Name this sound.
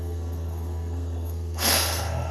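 breathing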